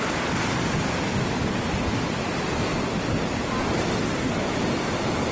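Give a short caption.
Bay of Bengal surf breaking and washing up a sandy beach: a steady, continuous rushing of waves.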